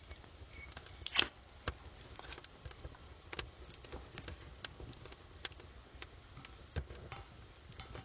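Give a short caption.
Close-up handling of a wine bottle: small clicks and scratches of fingers working off the plastic capsule over the cork, with two sharper clicks.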